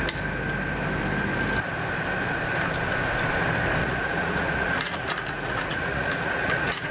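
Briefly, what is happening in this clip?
Sharp metal-on-metal clicks and taps from hand tools working the bolts of a steel porthole frame as it is tightened and drawn into a snug opening.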